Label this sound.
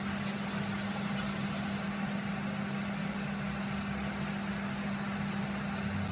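hum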